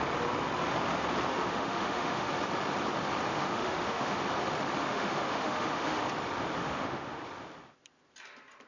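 Drum fan running steadily with a loud, even rush of air, cutting off abruptly about seven and a half seconds in, followed by a few faint clicks.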